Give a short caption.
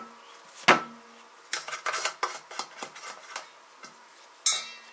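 Kitchen utensils and dishes knocking and clinking in irregular strokes.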